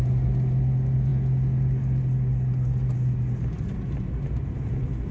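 A car's engine and tyre rumble heard from inside the cabin while driving, a steady low drone that eases off a little about two-thirds of the way through.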